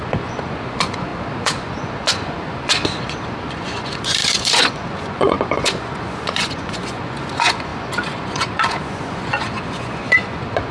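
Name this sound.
knocks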